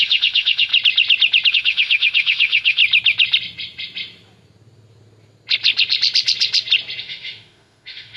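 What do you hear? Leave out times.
Kapas tembak bulbul singing in four bursts of fast, loud, rapidly repeated trilled notes.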